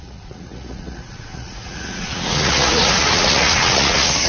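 First TransPennine Express Class 185 diesel multiple unit approaching and passing close by at speed. Its rumble grows, then the rushing roar of the train going by swells sharply about two and a half seconds in and stays loud until near the end.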